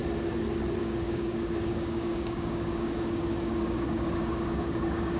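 Steady mechanical hum holding one constant low tone.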